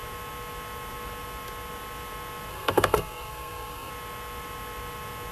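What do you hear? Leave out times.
Computer mouse clicking.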